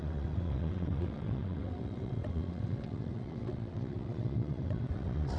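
Steady low rumble and hum from a stationary electric multiple-unit train, with a faint high steady whine above it.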